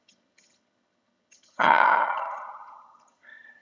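A man's breathy sigh about two seconds in, lasting under a second and tapering off, with a few faint clicks before it.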